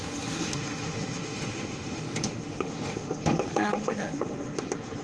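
Boiled rice being tipped from a pot into a metal colander: a steady rush of draining water, then, from about two and a half seconds in, a run of clinks and knocks of the metal pot and colander.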